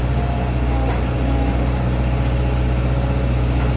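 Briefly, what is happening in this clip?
Hitachi ZX120 crawler excavator's four-cylinder diesel engine running at a steady speed, with a low, even hum.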